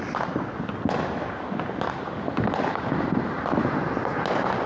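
Fireworks going off all around: an irregular run of sharp bangs and pops, several a second, over a steady background rumble.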